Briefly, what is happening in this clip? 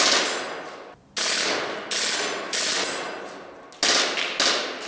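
WE Glock 18 and Glock 26 gas blowback airsoft pistols firing: strings of sharp shots with the slide cycling, each ringing out in a large hall.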